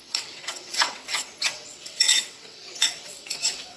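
A fork stirring a thick egg-and-chopped-filling mixture in a ceramic bowl, clicking and scraping against the bowl's sides about twice a second at an uneven pace.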